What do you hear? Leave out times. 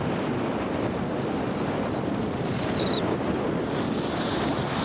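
Wind rushing over the microphone and a snowboard scraping over packed snow during a run down the slope.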